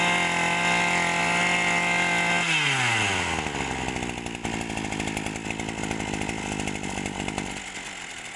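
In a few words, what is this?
brush cutter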